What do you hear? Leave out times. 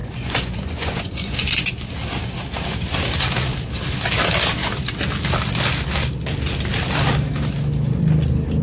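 Plastic bubble wrap being pulled and torn off a small cardboard box. It crinkles and crackles in an irregular run of sharp rustles.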